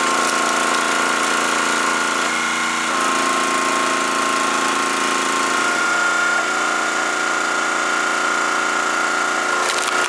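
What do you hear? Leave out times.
Champion 27-ton log splitter's gas engine running steadily while the splitter is worked.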